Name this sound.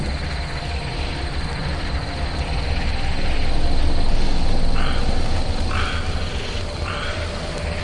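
frogs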